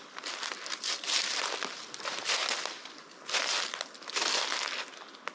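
Footsteps crunching and rustling through dry leaf litter, an uneven series of sharp crackles with two longer rustles in the middle.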